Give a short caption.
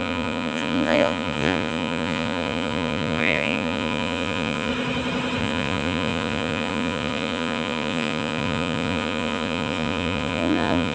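A steady machine hum at one constant pitch runs throughout. Over it, hand tools click and knock on the motorcycle engine's side cover as its bolts are worked loose.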